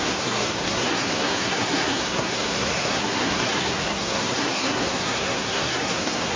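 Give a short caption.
Urami Falls: a waterfall's water falling and splashing onto rock, a steady, even rush.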